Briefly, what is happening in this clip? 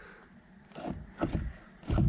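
A replacement steering wheel knocking and clunking against the steering column as it is handled and lined up on the shaft: a few scattered knocks.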